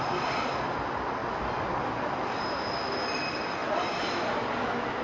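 Stockholm metro train running through the station, its wheels squealing on the rails over a steady loud rumble, with several thin high squeals that come and go.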